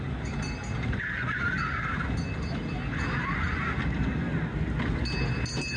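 Kiddy train ride running on its track amid fairground noise, with two rough swells of noise about a second and three seconds in.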